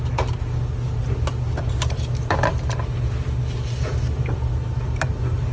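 A few light, scattered clicks and knocks of plastic paint cups being handled and set down during an acrylic pour, over a steady low hum.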